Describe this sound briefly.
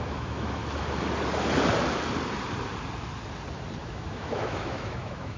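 Small Gulf waves washing gently on the shore.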